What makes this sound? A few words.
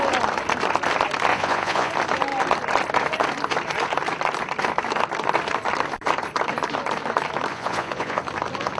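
applause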